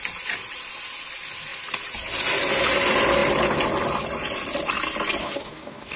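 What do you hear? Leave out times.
Steady sizzling from sautéed chicken, potatoes and chickpeas in a hot steel pot.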